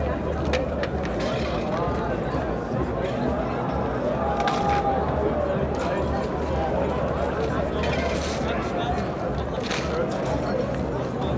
berlin, skalitzer straße: 1st may soundwalk (6) - the city, the country & me: 1st may soundwalk (6)
1st may soundwalk with udo noll
the city, the country & me: may 1, 2011